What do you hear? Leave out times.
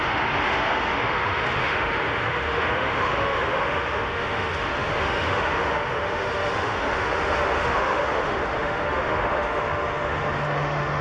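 Twin GE90 jet engines of a Boeing 777-300ER on its landing rollout just after touchdown: a loud, steady rush of jet noise.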